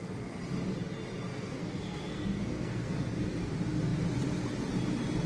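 Steady background hum and hiss, growing slowly louder, with no clear events.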